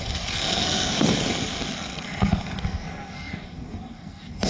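Aerial firework shells bursting in sharp bangs: one about a second in, a quick pair near the middle and another near the end.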